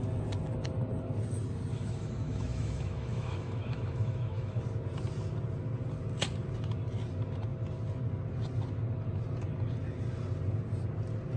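Steady low mechanical hum with a few light clicks and taps; one sharper click about six seconds in.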